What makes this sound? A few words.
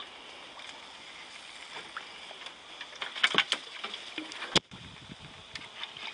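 branches on kayak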